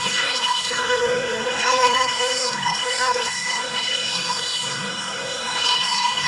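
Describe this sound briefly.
Makita trim router on a CNC gantry running at full speed, a steady high whine, while its bit cuts slots through 9 mm plywood. The cutting noise swells and eases as the bit moves through the wood.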